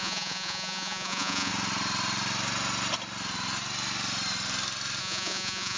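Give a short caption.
Small 6-horsepower single-cylinder gas engine driving the hydraulic pump of a homemade mini excavator, running steadily.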